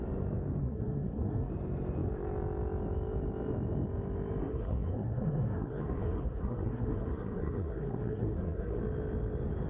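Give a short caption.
Kawasaki Ninja 250R's parallel-twin engine running steadily under way, its pitch drifting gently up and down with small throttle changes, over a steady rushing noise.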